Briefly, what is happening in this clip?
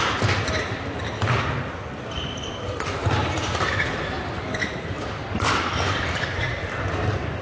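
Badminton rackets striking a shuttlecock during a rally.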